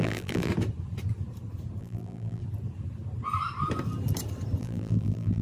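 A few sharp clicks of small metal motorbike brake parts being handled on a workbench, the loudest just under half a second in. A chicken calls faintly once, about three seconds in.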